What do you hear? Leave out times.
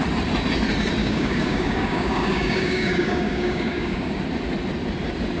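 Norfolk Southern freight train's cars rolling past, steel wheels clacking on the rail with many short high-pitched squeals.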